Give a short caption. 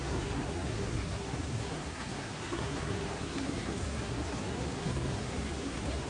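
Steady rain with low thunder rumbling in slow swells throughout.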